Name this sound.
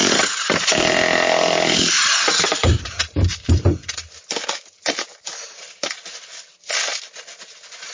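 jackhammer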